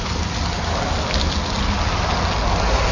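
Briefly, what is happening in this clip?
Sausages, onion slices and meat sizzling on a grill, with scattered small pops over a steady low rumble.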